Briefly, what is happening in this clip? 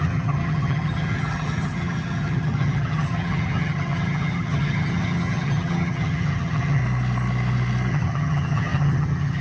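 Heavy-equipment diesel engine running steadily.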